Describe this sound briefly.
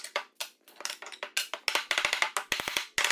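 Woodworking shop sounds.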